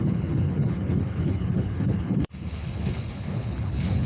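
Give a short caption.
Passenger train running on the rails, heard from inside a coach: a steady, dense rumble of wheels and carriage.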